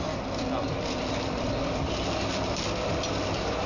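Thin plastic bag crinkling as gloved hands work raw pork ribs inside it, with a few sharp crackles about two and a half seconds in, over a steady low background rumble.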